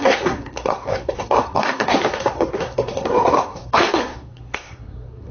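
Plastic sport-stacking cups being rapidly stacked up and down on a mat: a fast clatter of clicks and taps that stops about four seconds in, followed by a couple of single clicks.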